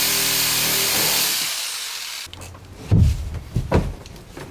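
Reciprocating saw running, cutting the tanks' PVC plumbing, then winding down and stopping. A few heavy knocks and thumps follow as a large plastic water tank is shifted and lifted.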